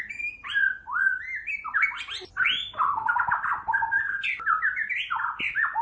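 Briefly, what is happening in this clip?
White-rumped shama singing.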